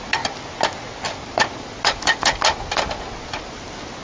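Metal utensil clicking and scraping against a thick pot while stirring scrambled eggs: about ten sharp, irregular taps, bunched together just past the middle.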